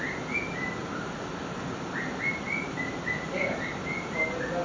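A young parrot chirping faintly: a string of short, high chirps, about three a second, pausing about a second in and then running on.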